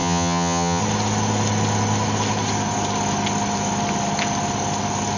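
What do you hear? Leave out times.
Truck engine running with a steady low hum as the truck drives away, slowly fading.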